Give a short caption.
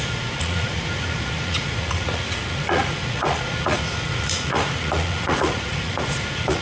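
Metal fork clicking and scraping against a paper-wrapped rice meal on a table.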